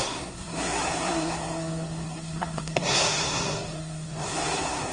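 A woman breathing slowly and audibly while holding a yoga forward fold: a few long, soft breaths in and out, with a faint steady hum underneath.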